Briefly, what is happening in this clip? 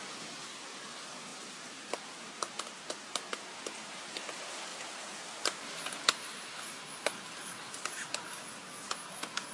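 Bare hands patting and smoothing wet cement mortar.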